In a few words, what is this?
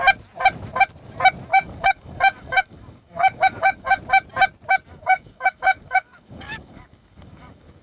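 goose call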